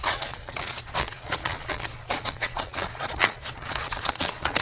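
Scissors cutting along the edge of a plastic poly mailer: a quick, irregular run of short snips.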